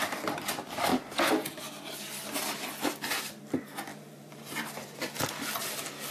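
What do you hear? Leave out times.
Hands opening a cardboard box and handling the plastic wrapping inside: irregular scrapes, taps and crinkles of cardboard and plastic.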